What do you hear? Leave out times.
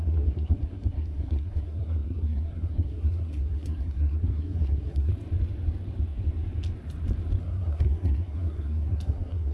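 Steady low wind rumble on an action camera's microphone while cycling.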